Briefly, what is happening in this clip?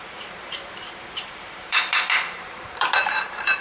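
Perforated metal boondi ladle being tapped to shake besan batter through its holes into hot oil: sharp metal clicks in two quick runs of three.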